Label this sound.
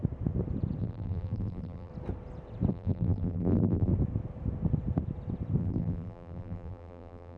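wind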